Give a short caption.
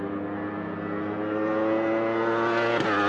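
Wolf GB08 Thunder race car's 1,000cc Aprilia RSV4 V4 superbike engine at full throttle as it passes.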